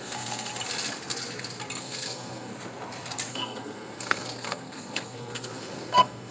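Self-checkout scanner beeping as an item is scanned: a faint beep about three and a half seconds in and a loud short beep about six seconds in. Rustling of packaging and a few clicks come in the first couple of seconds.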